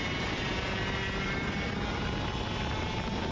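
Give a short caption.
A KA100 two-stroke kart engine at racing speed, its pitch climbing and falling through the laps.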